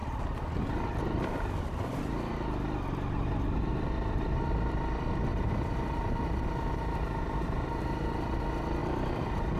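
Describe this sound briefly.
Honda CRF250L's single-cylinder four-stroke engine running as the dual-sport motorcycle rides over a rocky creek bed, its pitch rising and falling with the throttle.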